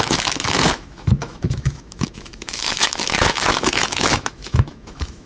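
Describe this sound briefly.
Foil Donruss Optic football card pack wrapper crinkling in four bursts as hands work at tearing it open. It resists because the seam is facing the wrong way.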